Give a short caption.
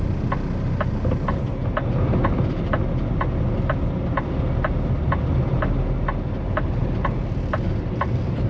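Tractor-trailer's diesel engine running, heard from inside the cab.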